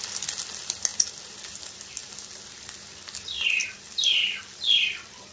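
Beaten egg frying in hot oil in a steel kadai, a sizzle with faint crackles that fades as the omelette sets. About three and a half seconds in, three short high chirps, each falling in pitch, sound in quick succession.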